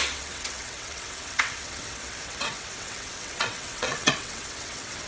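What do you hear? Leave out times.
A pan of igado, pork and liver stewed with carrots and vegetables, simmering in its sauce, with a handful of sharp pops and crackles over a steady low hum.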